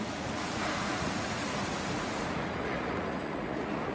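Steady rolling noise of a rail bike's wheels running along steel rails, mixed with wind on the microphone; a brighter hiss for the first two and a half seconds, then easing.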